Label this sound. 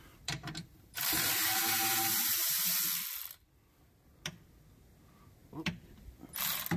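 electric ratchet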